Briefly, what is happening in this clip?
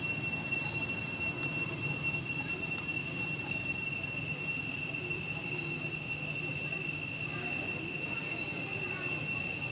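Insects calling in a steady, high ringing drone of several tones.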